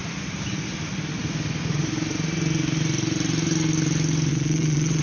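A motor vehicle's engine running nearby with a steady low hum that grows gradually louder, as if approaching, then cuts off suddenly near the end.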